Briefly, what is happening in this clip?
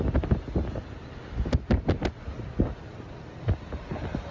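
Car travelling at highway speed.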